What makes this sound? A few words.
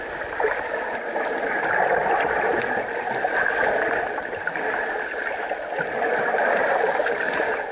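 dolphin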